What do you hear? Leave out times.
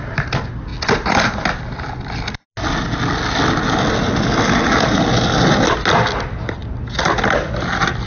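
Skateboard wheels rolling over asphalt with a steady rolling noise, broken several times by sharp clacks of the board popping and landing.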